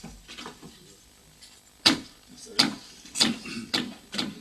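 Footsteps on a hard floor: about five firm, evenly paced steps starting about two seconds in, with fainter small knocks before them.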